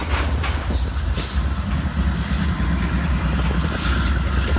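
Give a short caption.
Freight train passing close below.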